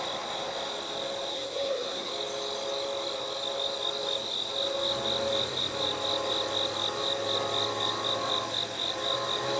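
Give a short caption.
Night insects chirping in a steady, rhythmic pulse.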